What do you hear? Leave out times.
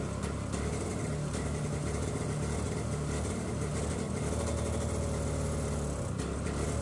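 1968 Eaton Viking snowmobile's air-cooled two-stroke engine running continuously, its speed rising and falling a little.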